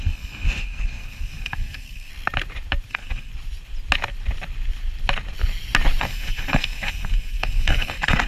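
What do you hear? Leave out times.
Mountain bike ridden over a dirt forest trail.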